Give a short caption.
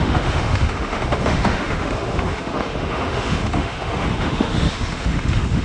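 Mountain bike riding a dirt trail, tyres rolling with scattered sharp knocks and rattles over bumps, under steady wind buffeting the microphone.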